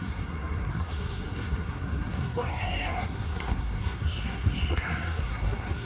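A cat meowing twice: a short meow about two and a half seconds in, then a longer one about four and a half seconds in. Each rises at the start and then holds level.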